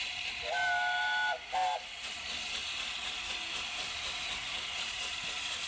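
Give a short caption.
Steam locomotive 60163 Tornado sounding its chime whistle, several notes at once.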